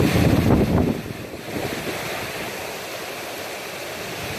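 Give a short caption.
Heavy storm rain pouring down while gusting wind thrashes the trees.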